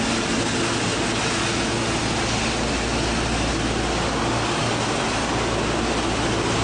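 Y000 series electric train beside the platform, giving a steady hiss of air-conditioning and onboard equipment over a low, even hum. No rising or falling inverter tone can be picked out.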